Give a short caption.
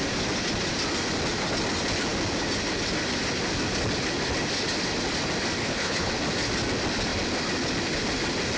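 Moving train heard from the outside of a car.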